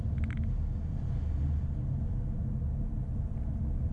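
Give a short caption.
A car driving along a road, heard from inside the cabin: a loud, steady low rumble of engine and road noise with a few faint clicks.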